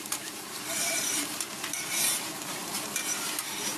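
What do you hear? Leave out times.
Metal spatula scraping and clinking against a hot pan as scrambled egg is stirred, with the egg sizzling underneath. The strokes come in quick, irregular clatters, some louder than others.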